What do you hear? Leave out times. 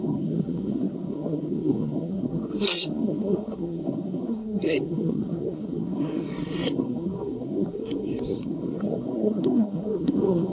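Reversed and remixed fragments of speech forming a continuous garbled murmur, from a necrophonic sound bank used for spirit-communication (ITC) sessions. Short sharp hisses break through now and then.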